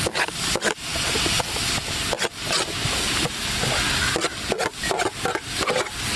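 Onions and green chillies sizzling steadily in hot coconut oil in a large aluminium pot. Chopped tomatoes are tipped in from a metal plate, and the hiss is broken by repeated short clicks and scrapes.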